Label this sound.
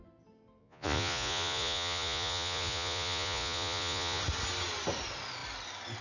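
circular saw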